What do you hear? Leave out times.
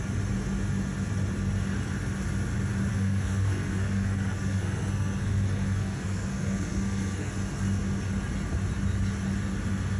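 A steady low hum from running machinery, unchanging and with no crackle or strikes.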